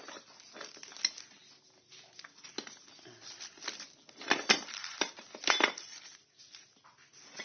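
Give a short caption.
Loose metal motorcycle engine parts knocking and clinking against each other as a heap of parts is rummaged through by hand, with plastic bags crinkling. The knocks come irregularly, several of them louder.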